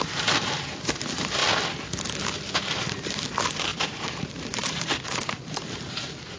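Hands crumbling a large dry block of red dirt: gritty crunching and crumbling, broken several times by sharp cracks as chunks break off.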